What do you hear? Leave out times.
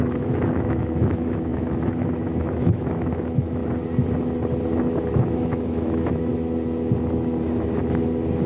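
A speedboat's 75-horsepower outboard motor running steadily at cruising speed, a constant engine hum with rushing wind and water.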